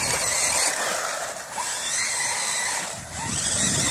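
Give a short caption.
Four-wheel-drive electric RC stadium truck on a 2S battery driving fast over asphalt: high-pitched whine from the electric motor and gears with tyre hiss, the pitch rising and falling as it speeds up and slows through repeated passes.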